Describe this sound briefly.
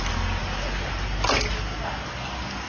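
Knife working through the flesh of a hanging monkfish carcass.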